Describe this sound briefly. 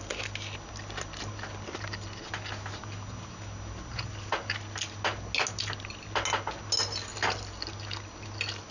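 A person eating chicken chop suey with rice: chewing, with scattered short clicks and scrapes of a metal fork on a ceramic plate. A low steady hum runs underneath.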